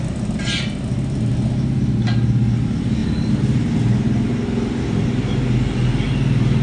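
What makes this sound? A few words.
spatula on wok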